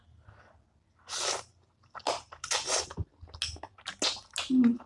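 Close-up eating sounds from Shin Ramen noodles and spicy chicken feet. One hissing noodle slurp comes about a second in, then a quick run of wet slurping, lip smacks and chewing.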